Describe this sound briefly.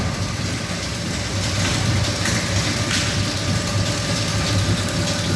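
ARP EZ 100 single-shaft shredder starting up.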